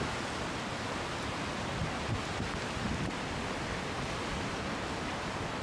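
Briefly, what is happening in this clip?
Flooded river rushing through rapids below a dam: a steady, dense rush of fast water.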